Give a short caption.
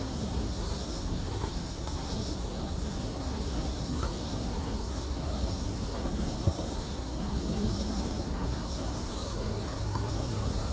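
Summer insect chorus in woodland.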